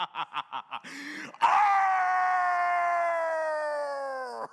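A man laughing in quick, even bursts, a sharp breath in, then a long wolf-like howl held for about three seconds, its pitch sliding slowly down and falling away at the end.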